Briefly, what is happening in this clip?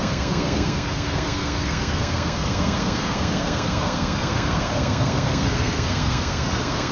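High-pressure wash wand of a coin-operated self-service car wash spraying water onto a car, a loud, steady hiss of spray.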